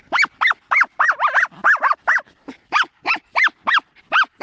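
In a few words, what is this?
dog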